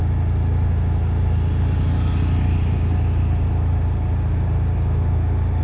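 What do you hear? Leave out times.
Engine of a slow-moving ATV or side-by-side running steadily, a constant low drone.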